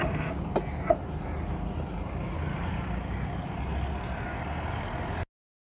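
Steady low outdoor rumble with a couple of light clicks about a second in; the sound cuts off suddenly into dead silence near the end.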